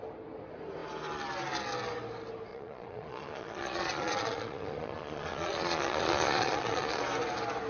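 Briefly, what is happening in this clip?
NASCAR Cup Series cars' V8 engines passing one after another at pit-road pace, each pass falling in pitch as the car goes by.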